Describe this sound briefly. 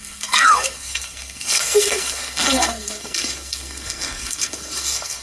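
Children's voices in short calls and chatter, with scattered rubbing, squeaking and crinkling from rubber modelling balloons being handled.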